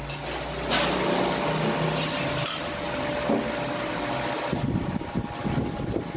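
A steady mechanical hum that turns into a fluttering low rumble about four and a half seconds in, with a single clink of cutlery on a plate near the middle.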